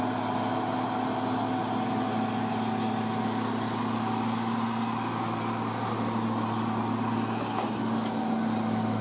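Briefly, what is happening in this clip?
Diesel engine of a Hino tractor-trailer running steadily under heavy load as it hauls a precast concrete bridge girder up a steep winding climb, a deep even hum at constant pitch.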